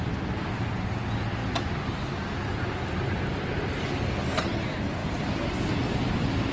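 Steady low engine rumble, like motor traffic, with two faint clicks about one and a half and four seconds in.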